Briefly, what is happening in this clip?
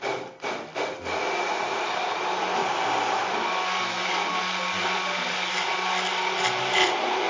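Hand-held immersion blender puréeing canned whole tomatoes in a tall plastic beaker.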